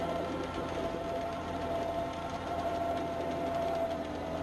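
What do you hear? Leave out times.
John Deere 6600 tractor running steadily under load, driving a PTO-powered rotary harrow and seed drill through the soil, with a steady high whine over the engine hum.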